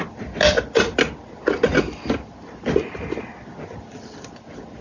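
Light clicks and knocks of a toy smoothie-maker set as the plastic blender jar and its lid are handled: about six small knocks over the first three seconds or so.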